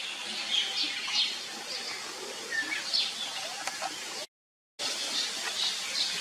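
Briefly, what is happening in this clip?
Forest birds chirping.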